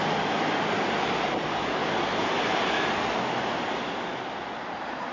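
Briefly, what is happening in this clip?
Road traffic: cars and pickup trucks driving past on a town road.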